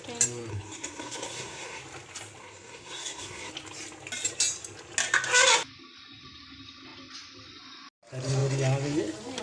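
A metal spoon scrapes and clinks against an aluminium pot as chicken korma masala is stirred, with a sizzle from the masala frying in oil. This is the stage where the masala is frying down until the oil separates, stirred so it does not burn on the bottom. There is a loud clatter of the spoon on the pot a little before the middle, and the sound briefly cuts out past the middle.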